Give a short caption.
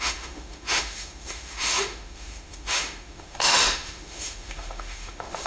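Small clicks, taps and rubbing from hands cleaning a hammer drill.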